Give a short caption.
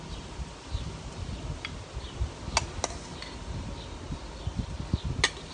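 A serving utensil clinks lightly against a stainless steel bowl as salad is scooped from it onto a plate.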